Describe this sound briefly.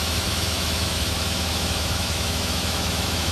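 Cessna's single piston engine and propeller droning steadily in flight, heard inside the cabin, with a strong low hum and unchanging power.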